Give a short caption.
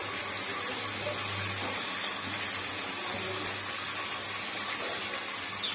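Steady hiss of vegetables and chilli sauce frying in an aluminium kadai on a gas burner.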